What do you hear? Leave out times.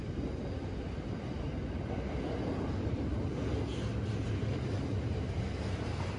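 Container freight train's wagons rolling past, a steady rumble and clatter of wheels on the rails.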